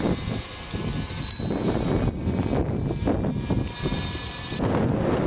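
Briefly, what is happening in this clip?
A handlebar bicycle bell rung.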